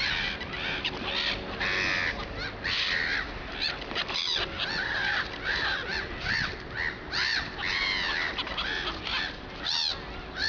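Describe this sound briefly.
A flock of black-headed gulls calling over and over, their short harsh calls overlapping without a break.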